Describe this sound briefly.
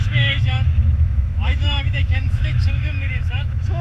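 Wind buffeting a pole-mounted camera's microphone on a tandem paraglider in flight, a steady low rumble.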